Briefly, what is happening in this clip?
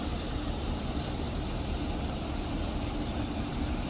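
Steady road and engine noise of a motor vehicle on a highway, with a deep low rumble.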